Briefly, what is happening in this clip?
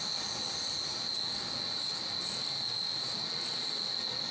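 Small metal-turning lathe running while a hand-held cutting tool is pressed against a spinning metal cone, giving a loud, steady high-pitched squeal.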